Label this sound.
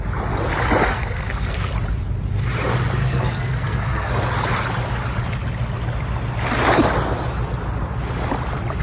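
waves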